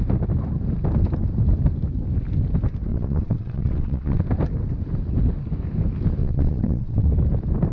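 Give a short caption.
Wind buffeting the microphone of a mountain biker riding downhill, with a constant low rumble and many quick clicks and rattles from the bike running over the rough dirt trail.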